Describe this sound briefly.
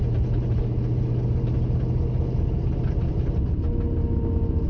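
Loud in-cabin engine and exhaust sound of a cammed 351 Windsor V8 Fox-body Mustang with forward-facing headers, cruising on the street.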